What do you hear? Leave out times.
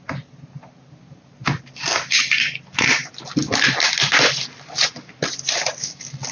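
Hockey card pack wrappers being torn open and crinkled, with the cards handled and shuffled.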